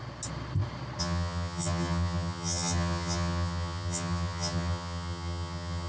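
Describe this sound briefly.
Computer mouse clicking: a dozen or so short, sharp clicks at irregular intervals, some in quick runs, over a faint steady hum.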